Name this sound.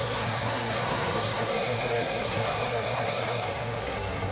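concrete pump truck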